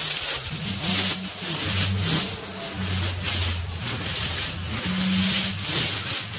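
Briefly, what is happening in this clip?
Gas-powered grass-cutting equipment chewing through tall, overgrown grass, its engine note shifting up and down with the load.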